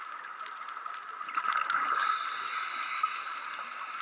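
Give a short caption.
Underwater scuba breathing through a regulator.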